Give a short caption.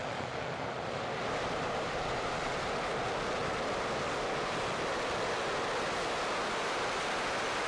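English Electric Lightning's two stacked Rolls-Royce Avon turbojets running with the jet standing still, a loud steady rushing jet noise.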